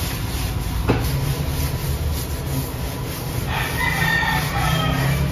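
A cloth wiping a tiled kitchen backsplash, soft rubbing with a light knock about half a second in. About three and a half seconds in, a rooster crows once, a call of about a second and a half that falls away at the end.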